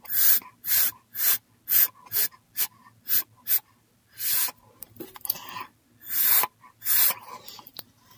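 Short airy puffs of breath blown through a straw onto wet acrylic pour paint, about two a second at first, then fewer and further apart.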